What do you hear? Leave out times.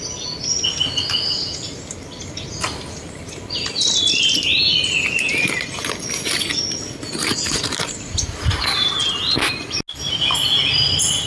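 Several wild birds calling and singing, overlapping chirps and quick falling trills. A few sharp clicks break in.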